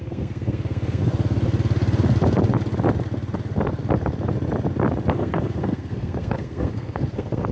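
Motorcycle engine running steadily while riding along a rough mountain road, with wind buffeting the microphone in irregular gusts.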